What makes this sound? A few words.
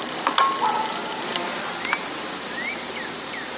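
train horn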